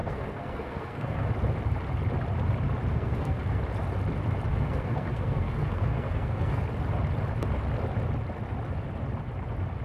The old church of Geamana village is partially submerged by polluted water tainted with different chemicals from the copper mine near Rosia Montana, central Romania. The lake is changing colour according the technology used up in the mine.